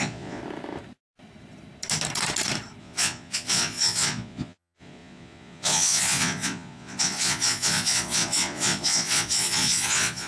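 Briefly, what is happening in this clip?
K'nex ball machine running: plastic balls clattering along its plastic tracks and mechanisms in runs of rapid clicks and rattles, with short pauses between runs.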